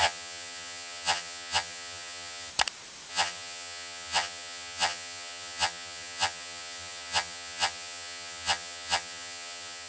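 Television static: a steady hiss cut by sharp clicks about once a second, some in quick pairs, the first and loudest right at the start, fading out at the end.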